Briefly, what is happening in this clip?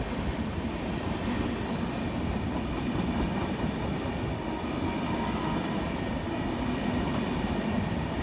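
Express train of double-decker passenger coaches passing along a station platform: a steady rail rumble with rapid clickety-clack of wheels over rail joints.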